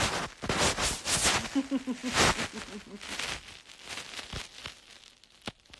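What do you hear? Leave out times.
Irregular bursts of crackling, bumping handling noise close to the microphone.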